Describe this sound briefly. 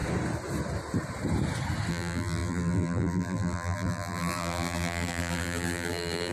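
Road vehicles passing close by on a narrow road.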